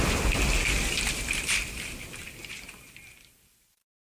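Low rumble with crackling, the tail of a fiery explosion sound, dying away and fading out about two seconds in, then silence.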